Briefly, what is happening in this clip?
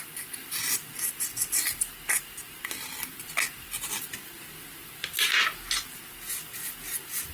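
Pressed eyeshadow being scraped and dug out of a plastic compact's pans with a small pick: dry, irregular scratching and crumbling ticks.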